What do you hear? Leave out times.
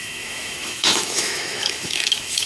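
Small metal fuel-line fittings and hand tools clinking and tapping as they are handled and fitted into the ports of a steel fuel tank.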